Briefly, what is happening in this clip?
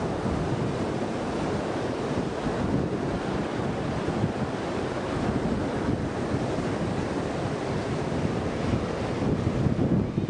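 Hurricane-force wind buffeting the microphone over heavy storm surf washing up a sandy beach. It is a loud, steady rush of noise throughout.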